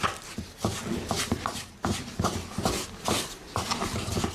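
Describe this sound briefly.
Wooden spoon stirring and fluffing couscous grains in a wooden salad bowl.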